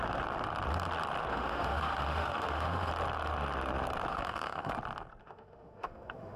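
Racing go-kart engine running as the kart rolls slowly, then switched off about four and a half seconds in; a few light clicks follow in the quiet.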